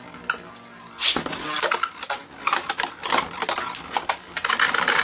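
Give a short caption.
3D-printed beyblades spinning and clashing in a plastic stadium. The tops whir.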